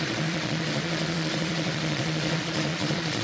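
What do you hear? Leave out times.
A pulling tractor's diesel engine running steadily at a constant low speed, not revving.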